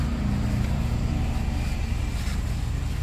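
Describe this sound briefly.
Steady low background rumble.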